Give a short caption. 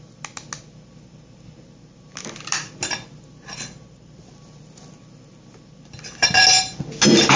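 Hand-crafting handling noise: light rustles and ticks as stiff white flower petals are worked by hand.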